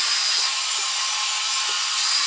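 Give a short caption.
Xiaomi Mi Robot Vacuum Mop Essential running on a tile floor: a steady high-pitched whir of its suction fan and brushes.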